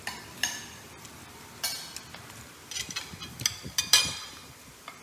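Metal knife and fork clinking and scraping against a china plate while food is cut: a string of sharp, ringing clinks at irregular intervals.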